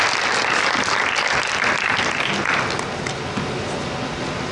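Audience applauding in a lecture hall, the clapping dying away about three seconds in.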